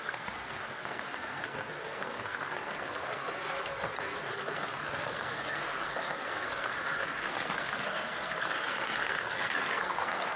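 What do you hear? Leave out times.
Model railway train running on the track, heard from a camera wagon riding on it: a steady rattle of small wheels and motor over the rails.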